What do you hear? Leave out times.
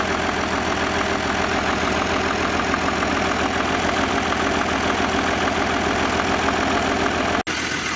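Gardner diesel engine idling steadily with an even, rapid beat.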